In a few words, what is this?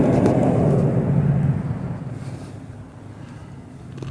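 vehicle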